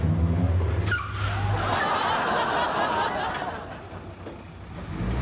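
Classic Mini's four-cylinder engine running at low speed, with a short falling squeal about half a second in as the car pulls up. A burst of studio-audience laughter follows, and the engine comes back in near the end as the Mini creeps forward.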